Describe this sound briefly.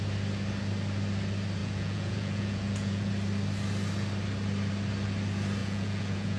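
Steady electrical hum with an even hiss underneath, as of a bathroom ventilation fan running.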